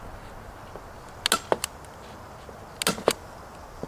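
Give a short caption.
Handheld stapler fastening a paper target to a backing board.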